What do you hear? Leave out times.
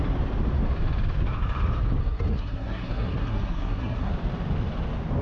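City street noise: a steady low rumble of passing traffic.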